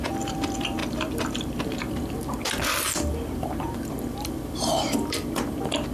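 Close-miked eating of thick loach soup from a spoon: chewing with many small clicks and mouth sounds. A loud, short slurp comes about two and a half seconds in and a softer one about four and a half seconds in.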